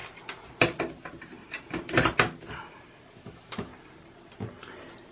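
Clicks and knocks of a plastic plug-pack power adapter being handled and pushed into a power board socket. The loudest cluster of clicks comes a little over one and a half seconds in.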